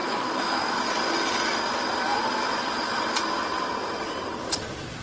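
Drill press running steadily, its cutter working a white block clamped in a cross-slide vise. Two sharp clicks come near the end, and the steady whine fades out about four and a half seconds in.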